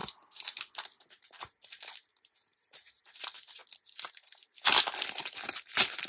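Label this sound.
card pack wrapper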